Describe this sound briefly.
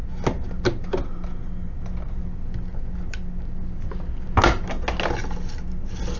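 Johnson Model 1941 rifle's barrel being slid by hand into its rail on the receiver.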